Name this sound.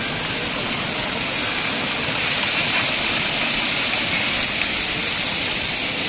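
water spouts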